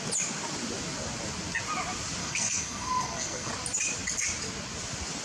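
Baby long-tailed macaque giving a series of short, high-pitched squeaks, several in quick succession about four seconds in.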